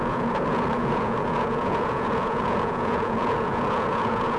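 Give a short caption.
Steady wind and road noise on a bicycle-mounted camera's microphone while riding along a road.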